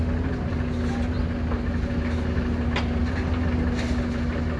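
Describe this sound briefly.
Heavy diesel engine of a Doosan excavator running steadily under work, a constant low hum. A few sharp knocks and clatter of rock and dirt sound as the bucket loads and digs.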